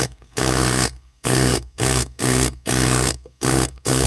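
Handheld power grinder biting into expanded obsidian stone in short bursts, about eight in a row. Each burst lasts under a second and starts and stops sharply, with a steady motor whine under the grinding hiss.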